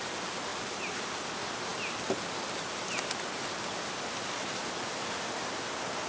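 Steady rushing noise of open-air wind and water ambience, with a single faint click about two seconds in.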